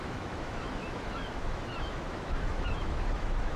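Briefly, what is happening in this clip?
Sea surf washing steadily against a rocky, shingle shore.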